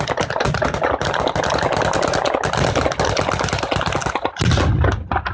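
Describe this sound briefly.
Batteria alla bolognese: a long ground-level chain of firecrackers going off in a rapid, continuous crackle of bangs.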